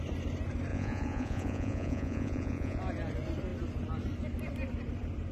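A steady low engine-like drone, with faint voices of people talking in the background.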